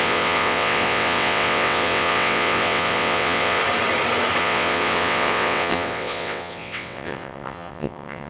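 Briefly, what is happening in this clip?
Small metal-cutting bandsaw running steadily while cutting the metal end cap off a cardboard shipping tube.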